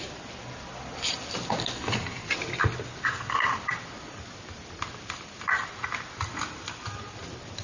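Scattered small plastic clicks and taps as a plastic USB-C plug housing is handled and fitted onto a charger cable end, the sharpest click about five and a half seconds in.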